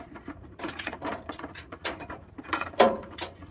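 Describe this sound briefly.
Irregular clicks and taps of a small screwdriver and fingers working at the aluminium frame and wire connectors of an Apple Cinema Display.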